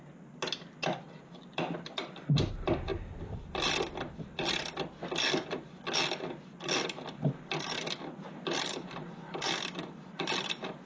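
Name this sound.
ratchet wrench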